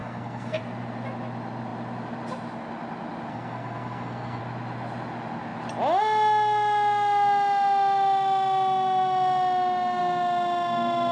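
1992 American LaFrance fire engine's engine running in the station bay, then its siren winds up sharply about five and a half seconds in and slowly falls in pitch as it coasts down.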